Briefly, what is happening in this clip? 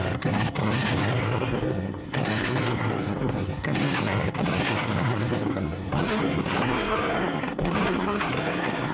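Artillery barrage.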